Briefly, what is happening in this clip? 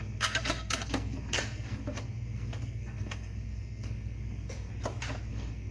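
Irregular small metallic clicks and taps as bolts and nuts are fitted by hand inside a sheet-metal electrical enclosure, over a steady low hum.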